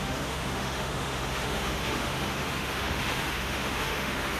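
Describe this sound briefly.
Steady rushing of water with a low, even hum underneath.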